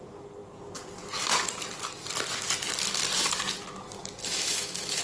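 Thin plastic wrapping crinkling as a silicone bottle nipple is unwrapped from its packaging, in two stretches with a short pause between, after a single sharp click about a second in.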